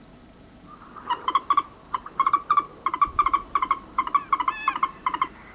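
Common moorhen calling: a string of short, sharp calls in quick clusters starting about half a second in, a few of them rising and then falling in pitch near the end.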